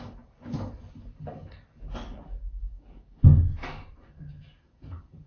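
Light knocks and clatters with one louder thump about three seconds in: kittens moving about in and around a plastic pet carrier with a wire door.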